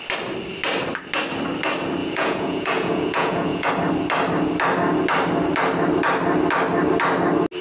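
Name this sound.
hammer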